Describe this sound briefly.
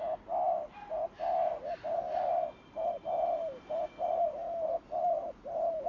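Spotted dove giving its rapid 'gù' bowing coo.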